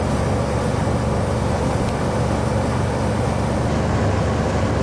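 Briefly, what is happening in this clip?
A boat's inboard engine running steadily at cruising speed, a constant drone, with the rush of water and wind over a moving hull beneath it.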